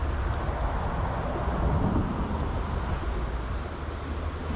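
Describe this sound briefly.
Shallow forest stream running, a steady rush of water, with wind rumbling on the microphone and a few sharp clicks.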